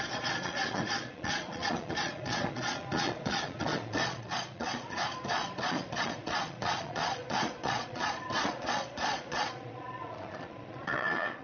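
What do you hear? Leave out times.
Steel wire brush scrubbing a fresh gasless MIG weld bead on galvanized steel tube: first a fast, steady scraping.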